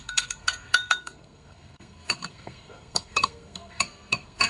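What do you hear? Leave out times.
A steel cleaver chopping garlic on a wooden chopping board: a handful of single heavy knocks.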